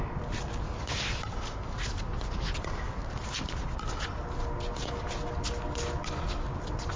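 A ball struck back and forth in a doubles rally: seven sharp hits, about one every second and a quarter, with footsteps shuffling on the court between them.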